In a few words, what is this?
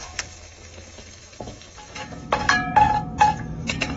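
simmering soup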